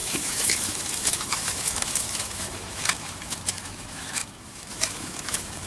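Dry reed stems rustling and crackling close to the microphone as they are pushed aside, a rapid, irregular run of small clicks and snaps.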